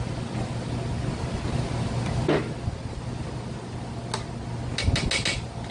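Metal clicks and knocks of hand tools and engine parts while a brush cutter engine is taken apart to get the piston out: one sharp knock about two and a half seconds in, a single click later, and a quick cluster of clicks near the end, over a steady low hum.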